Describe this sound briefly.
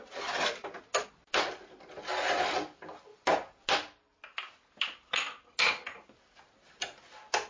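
Wooden barrel staves rubbing and scraping against each other and the metal hoops as they are fitted by hand.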